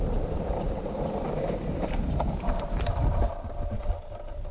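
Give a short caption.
Wind rushing over an action camera's microphone at speed on a downhill road run, over a steady low roll of wheels on asphalt.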